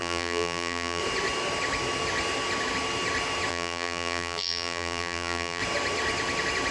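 Creality Ender 3 3D printer running a print: its stepper motors and fans whir steadily, with a steady hum. About four seconds in, a single short, sharp high-pitched blip stands out above it.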